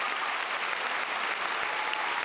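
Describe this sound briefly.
Theatre audience applauding steadily, a dense patter of many hands clapping.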